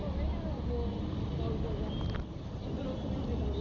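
Indistinct voices of several people talking over steady low street noise, with a short high tone and a click about two seconds in.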